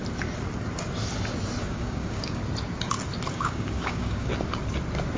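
A man chewing a mouthful of stir-fried seafood, with scattered faint clicks over a steady low background hum.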